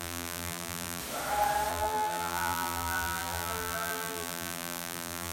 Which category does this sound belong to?
Soundscapes > Urban